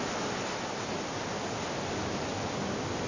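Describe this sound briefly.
Ocean surf breaking and washing among rocks on the shore: a loud, steady rush of water with no letup.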